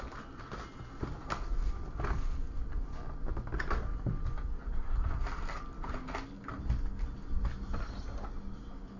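A cardboard hobby box being opened and its foil card packs pulled out and stacked: crinkling foil wrappers with irregular clicks, scrapes and taps of cardboard and packs.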